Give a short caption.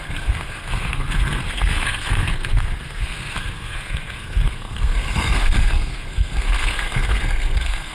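Skis sliding and hissing through snow.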